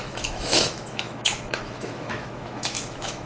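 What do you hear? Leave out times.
A person biting into and chewing a slice of jalapeño fries pizza close to the microphone. It is a run of short wet smacks and sharp clicks.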